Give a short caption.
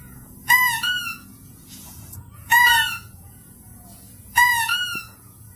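Mouse-deer (kancil) lure call played on a loop: a short two-note chirping call.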